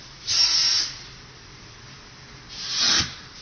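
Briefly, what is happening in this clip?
Paper-pulp egg tray forming machine running in its cycle.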